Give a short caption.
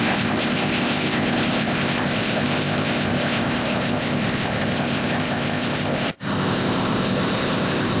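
Combine harvester running while cutting beans.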